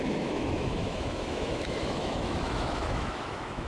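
Ocean surf breaking and foaming white water washing around the wader's position, with wind buffeting the microphone in low gusts. A single small click about two seconds in.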